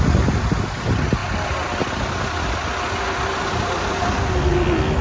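Street traffic: a car engine running close by, a steady low rumble with a faint hum rising out of it in the second half.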